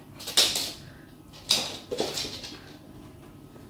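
A black Labrador puppy breathing hard in excitement: two short noisy huffs about a second apart.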